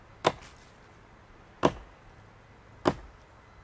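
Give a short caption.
Axe chopping into the base of a dead tree trunk.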